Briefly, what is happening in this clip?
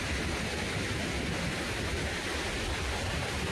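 Small waves washing onto a sandy shore, with wind buffeting the microphone as a steady low rumble; an even, unbroken wash of noise throughout.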